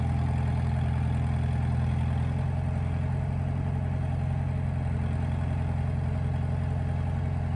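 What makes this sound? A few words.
engine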